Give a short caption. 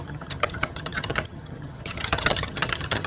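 Typing on a computer keyboard.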